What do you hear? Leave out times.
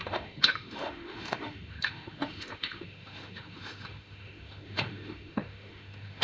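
An orange being peeled by hand close to the microphone.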